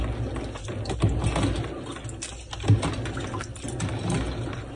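A metal spoon stirring juice in a plastic pitcher, ticking and clicking against its sides, with two louder knocks about one and three seconds in.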